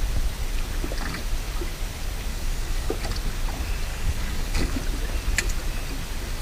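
Water lapping against a small aluminium boat's hull, over a low steady wind rumble, with scattered faint light clicks and taps.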